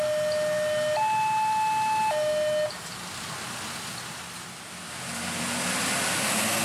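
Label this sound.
crossing alarm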